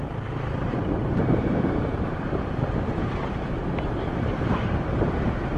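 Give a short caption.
Motorbike ride through city traffic.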